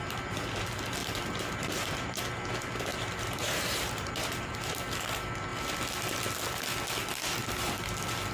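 Scissors snipping through a plastic courier mailer bag, with the plastic crinkling as it is handled and pulled open. Two sharper snaps come about six and a half seconds in.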